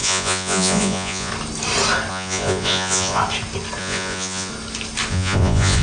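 Water from a handheld shower splashing and dripping in a bathtub as a wet cat is washed: scattered small splashes and drips over a faint steady hum, then a louder, low rushing from about five seconds in.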